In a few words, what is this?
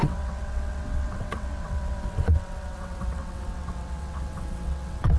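motor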